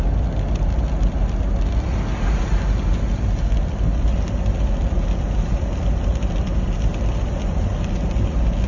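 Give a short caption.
A car driving along a road: a steady low engine and road rumble.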